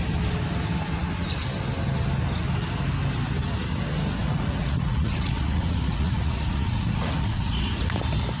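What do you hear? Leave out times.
Small birds chirping.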